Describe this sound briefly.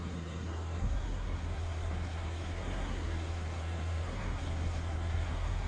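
Ship's engine-room machinery running with a steady deep hum and a constant hiss over it.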